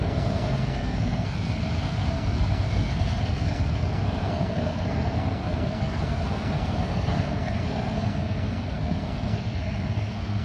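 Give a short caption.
Florida East Coast Railway freight train's autorack cars rolling past at speed: a steady, loud rumble and rattle of steel wheels on the rails.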